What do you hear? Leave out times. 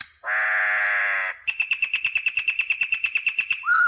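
Campo troupial (corrupião) singing: a long series of loud, clear whistled notes and phrases that slide up and down in pitch. Fast rattling runs of notes and several harsh, buzzy calls are mixed in.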